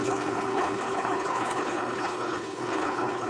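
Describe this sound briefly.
Benchtop drill press motor running steadily while a 5/16-inch twist bit is fed down through two stacked blocks of wood.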